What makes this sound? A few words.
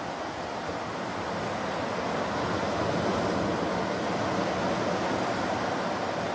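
ocean surf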